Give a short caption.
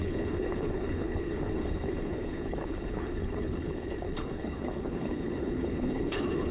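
Steady low rumble of air rushing past a space shuttle solid rocket booster as it descends under its three main parachutes.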